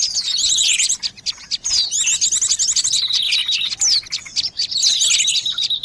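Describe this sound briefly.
A dense, noisy mix of many small songbirds chirping and trilling at once: quick high chirps, repeated falling whistles and rapid buzzy trills overlapping without a break. It is a 'burung ribut' bird-lure track, a busy chorus of songbirds used to draw wild birds in.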